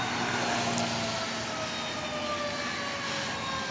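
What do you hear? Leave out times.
Fire truck siren wailing, its pitch rising and falling in slow cycles, with a heavy engine rumble as the truck passes.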